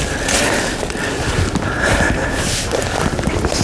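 Footsteps and scuffing on dry leaf litter and forest floor as a person climbs a steep slope, with a few sharp clicks along the way.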